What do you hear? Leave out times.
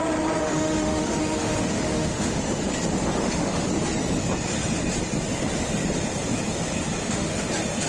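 Freight train passing close.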